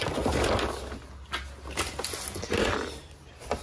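Handling noise around an open hard plastic tap and die case: a rustle in the first second, then light clicks and one sharper knock about three seconds in.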